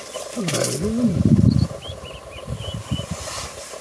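A person's short wordless voice sound, rising and falling in pitch, about a second in and loudest near two seconds, with faint high chirps in the background.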